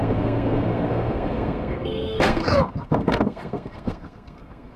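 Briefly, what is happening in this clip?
Motorcycle riding noise with engine and wind.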